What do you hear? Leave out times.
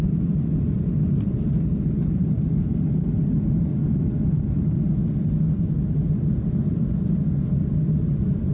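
Cabin noise inside a Southwest Boeing 737 taxiing, heard from a seat over the wing: the jet engines at taxi power and the rolling airframe make a steady low rumble.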